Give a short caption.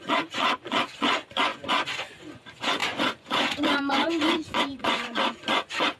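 Rhythmic hand scraping.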